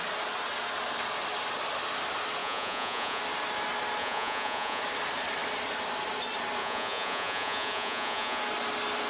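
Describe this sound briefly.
Rice combine harvester running while it cuts standing rice: a steady drone of engine and threshing machinery with a faint hum of several tones. It grows gradually louder as the machine comes closer.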